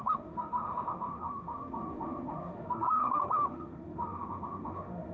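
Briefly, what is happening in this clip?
Zebra dove (perkutut) cooing.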